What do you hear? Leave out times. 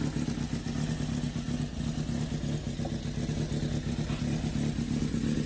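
Honda CBX550F's air-cooled inline-four engine idling steadily through its chrome aftermarket muffler, at an even pitch with no revving.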